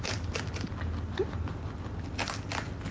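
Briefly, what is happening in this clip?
Rabbit chewing crisp greens: faint, sharp crunching clicks in short, irregular bursts.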